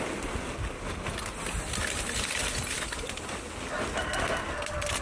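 Lumps of charcoal poured from a sack into a smoking fire pit, clattering in irregular clicks with a rush of hiss partway through.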